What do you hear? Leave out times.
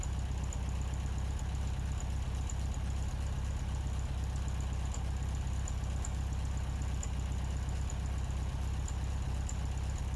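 Air-cooled Volkswagen bus engine running steadily and loud, close to the microphone.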